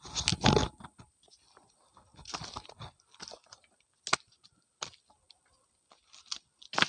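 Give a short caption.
Footsteps crunching and scuffing on a loose, stony dirt path, uneven steps.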